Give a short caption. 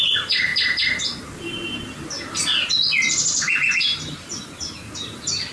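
Small birds chirping, many quick short calls and trills one after another, over a faint low background noise.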